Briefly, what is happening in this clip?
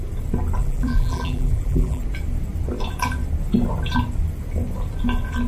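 A man gulping water without pause from a large glass vessel: a steady run of swallows with water sloshing and dripping as some spills. Continuous drinking used to stop hiccups.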